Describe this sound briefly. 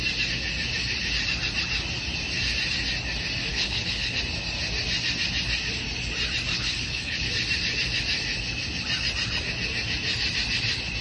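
Night chorus of insects: a dense high-pitched trill that swells and fades in a steady rhythm, over a low steady hum.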